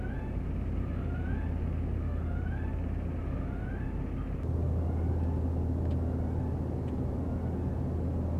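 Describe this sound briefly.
Steady low machinery hum from a mineral processing plant.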